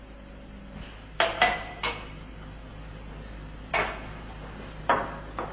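Glass bottles and lab glassware clinking as they are handled on a laboratory bench: three sharp clinks about one and a half seconds in, the first with a short ring, then single clinks at intervals.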